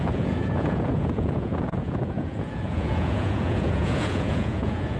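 Passenger train running, heard from a window or door: a steady rush of wind buffeting the microphone over the low rumble of the wheels on the track, with a brief louder hiss about three and a half seconds in.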